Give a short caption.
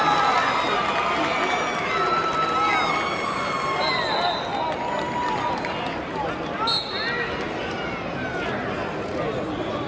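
Arena crowd with many voices shouting and calling out to the wrestlers.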